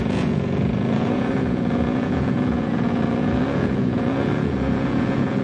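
A tuned 130cc Honda Kharisma drag bike's four-stroke single-cylinder engine runs at high revs while the bike stands still. Its pitch wavers up and down as the throttle is worked, with a short dip and climb back about three and a half seconds in.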